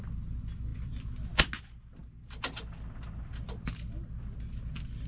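A single sharp .22LR rimfire rifle shot about a second in, followed by two fainter cracks, over a steady high insect drone.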